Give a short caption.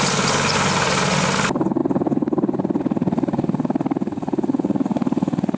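AH-64E Apache attack helicopter running, its twin turboshaft engines and main rotor steady but changing abruptly in character several times.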